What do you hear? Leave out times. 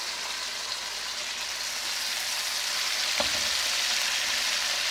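Marinated fish pieces deep-frying in hot oil in a wok, a steady sizzle.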